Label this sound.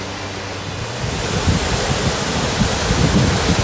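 waterfall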